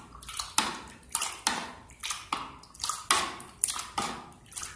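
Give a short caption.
Plastic ladle stirring a runny liquid handwash mix in a bowl.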